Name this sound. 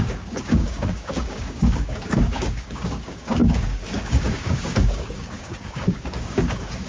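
water lapping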